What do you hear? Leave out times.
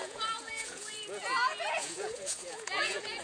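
Several young people's voices talking and calling out over one another, the words not clear.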